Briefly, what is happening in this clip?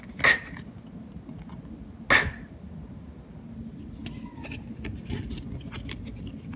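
Laminated paper cards on a metal binder ring being flipped over one at a time.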